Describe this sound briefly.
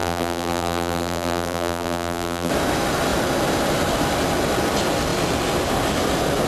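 Jet aircraft engine noise, a steady, unbroken rushing.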